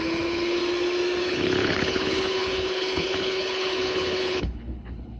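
Electric hand mixer running, its beaters whirring through thick dough; the motor whine comes up to speed at the start, holds steady, and stops suddenly about four and a half seconds in, leaving a faint low hum.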